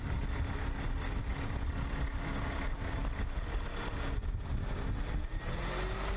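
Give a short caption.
Bucket truck's engine running, driving the hydraulics that raise the Altec AA755L boom.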